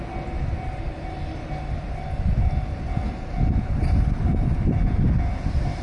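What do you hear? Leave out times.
Japanese level-crossing warning bell ringing steadily while a Keihan 700-series train approaches, with gusty wind buffeting the microphone.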